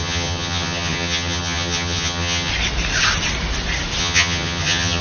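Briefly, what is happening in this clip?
Soft rubbing and rustling with scattered light clicks throughout, the sound of hands handling small things close by, over a low steady room hum.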